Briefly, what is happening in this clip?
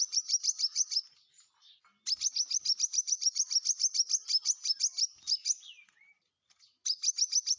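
Brown-throated sunbird (kolibri kelapa) singing.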